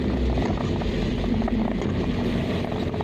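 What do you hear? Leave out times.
Car engine and tyres on a wet road, heard from inside the cabin while driving: a steady low drone with tyre hiss, the engine note slowly rising a couple of times as the speed changes.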